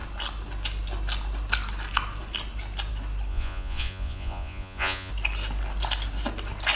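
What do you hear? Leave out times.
Chewing of seafood mixed with many small clicks and clinks of metal skewers against a ceramic bowl.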